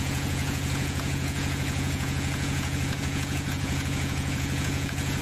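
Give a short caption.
Sawmill band saw running steadily and sawing a teak log: a loud, constant machine drone under an even hiss.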